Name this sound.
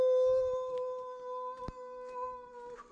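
human voice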